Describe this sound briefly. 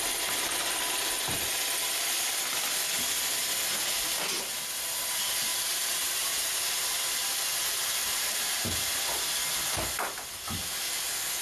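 iRobot Roomba robot vacuum running, its motor and brushes giving a steady whirring hiss.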